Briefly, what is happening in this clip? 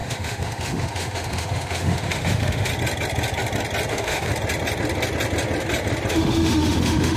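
The engine of the small vehicle being ridden, running steadily at low speed with an even pulsing beat.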